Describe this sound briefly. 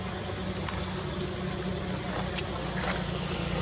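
A steady low mechanical hum with a few scattered sharp clicks.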